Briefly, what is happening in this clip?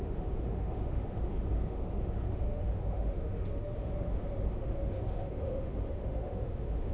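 Interior running noise of an MTR Tuen Ma line IKK-train: a steady low wheel-and-rail rumble with a faint whine that drifts slightly lower in pitch as the train runs into a station.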